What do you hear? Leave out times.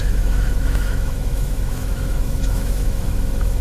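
Car engine idling, heard from inside the cabin as a steady low rumble, with a few faint ticks.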